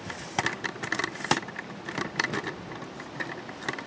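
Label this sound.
metal parts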